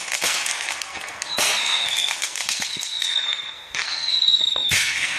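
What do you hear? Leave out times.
Ground fountain fireworks spraying sparks: a continuous hissing crackle full of sharp pops and snaps.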